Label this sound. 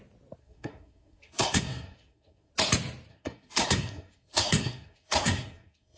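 staple gun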